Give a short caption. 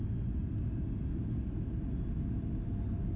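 Cabin noise of a Boeing 737 MAX 8 on final approach: the steady low rumble of its CFM LEAP-1B engines and the airflow, heard from a window seat over the wing.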